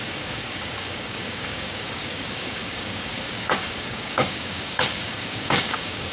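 Four sharp chopping strokes, evenly spaced about two-thirds of a second apart, over a steady background hiss.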